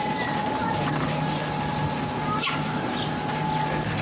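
Steady, finely pulsing high-pitched drone of cicadas singing in the trees, over a faint steady hum. One brief high chirp cuts through a little past halfway.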